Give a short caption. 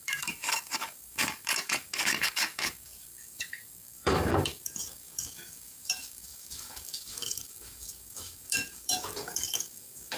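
A metal fork clinking and scraping against a glass bowl while mashing and mixing flaked canned tuna, in quick runs of light clicks.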